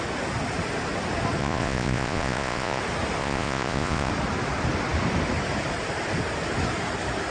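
Steady rush of a rocky mountain stream's white water, with wind buffeting the microphone.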